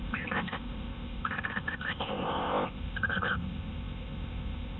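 Barn owls calling: a few short bursts of rapid rattling calls, with a longer harsh hissing screech about one and a half seconds in and a faint short call near the end.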